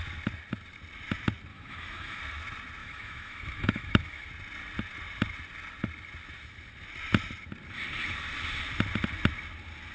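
Skis sliding over snow in a steady hiss, with scattered sharp clicks and knocks.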